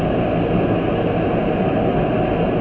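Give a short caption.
Steady engine and road noise of a vehicle driving along a road, with a faint steady hum running through it.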